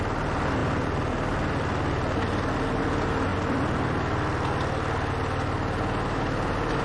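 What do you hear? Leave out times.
Miniature Class 91 replica locomotive running with a steady low drone.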